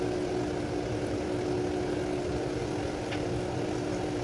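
Egg-dipped potato kabab shallow-frying in hot oil in a pan, a steady sizzle, with a steady low hum beneath it.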